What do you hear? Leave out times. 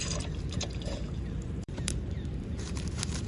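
Small clay cups being set down among the embers of a wood fire, giving a few light clicks and knocks over a steady low rumble.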